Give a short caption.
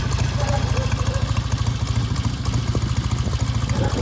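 1955 Ariel Cyclone's 650cc twin-cylinder engine heard at its exhaust silencers.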